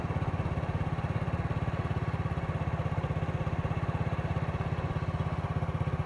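Small motorbike engine running steadily at an even cruising speed, a low, evenly pulsing engine note.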